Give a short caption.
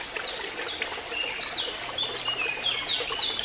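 Water trickling steadily into a fish pond, with intermittent bird chirping.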